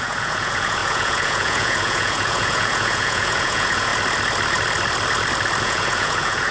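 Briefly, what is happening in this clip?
1999 GMC Savana 3500 school bus engine idling steadily, heard from over the open engine bay.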